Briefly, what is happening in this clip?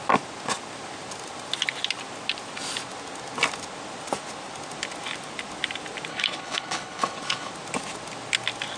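Hard plastic pieces of a Square 2 twisty puzzle clicking and tapping as they are picked up and slid onto the puzzle by hand. The clicks come irregularly, singly and in short quick clusters.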